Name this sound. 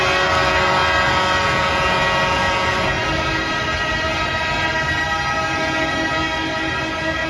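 horn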